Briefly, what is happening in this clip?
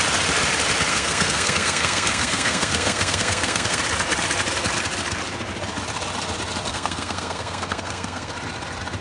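Skid steer engine running steadily with a low hum while wet concrete feeds down a chute from its mud bucket.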